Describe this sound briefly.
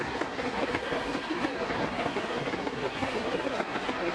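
Empty steel coal hopper cars of a long freight train rolling past at speed: a steady wheel-on-rail rolling noise with faint repeated clacks running through it.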